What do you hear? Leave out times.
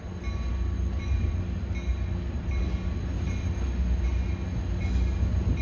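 Two EMD F40PH-2CAT diesel locomotives rumbling past at close range as they pull a passenger train into the station.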